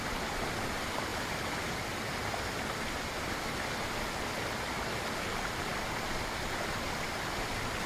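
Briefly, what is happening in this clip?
Waterfall and its stream rushing steadily, a dense even hiss of falling and flowing water that swells and eases a little.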